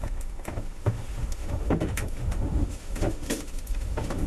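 Low, steady rumble of wind and boat noise, with a run of short knocks and rattles as a string of mackerel is hauled aboard a small fibreglass boat.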